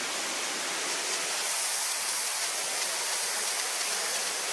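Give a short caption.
Pressure washer jet blasting paving slabs.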